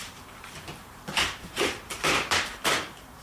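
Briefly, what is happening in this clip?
A large cardboard shipping box being opened by hand.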